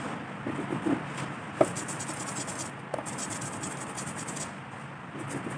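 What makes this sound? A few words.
ink brayer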